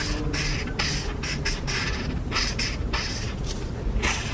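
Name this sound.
marker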